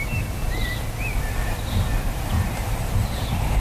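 Low, steady rumble of a class 43 HST diesel power car running past at a distance, growing louder toward the end. A bird chirps a few short wavy calls over it in the first two seconds.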